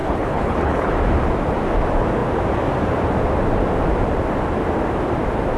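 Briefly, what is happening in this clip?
Steady hiss and low rumble of an open spacecraft voice loop between crew callouts, with no words.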